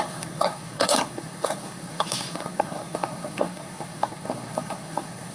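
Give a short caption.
Aikiou plastic puzzle feeder being nosed and pawed by a Pembroke Welsh Corgi.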